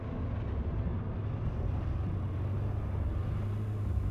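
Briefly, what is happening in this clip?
Snowmobile engine running steadily while riding along a packed snowy road: a continuous low drone with rushing noise over it.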